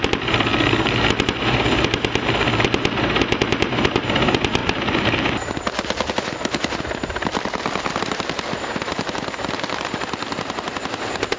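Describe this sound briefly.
Rapid automatic gunfire over running engines.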